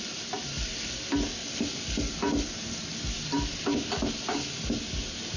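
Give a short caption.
Chopped onions sizzling in olive oil in a steel pot, with a steady hiss, while a wooden spoon stirs them, knocking and scraping against the pot's sides in irregular light taps.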